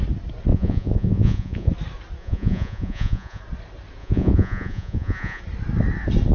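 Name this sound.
crow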